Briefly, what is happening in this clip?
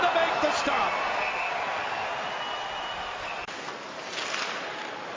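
Ice hockey arena game sound: crowd voices rising and falling, with sharp clacks of sticks and puck on the ice.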